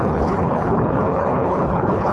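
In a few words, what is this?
paramotor engine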